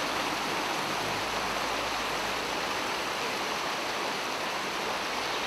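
Shallow mountain torrent rushing steadily over stones and gravel.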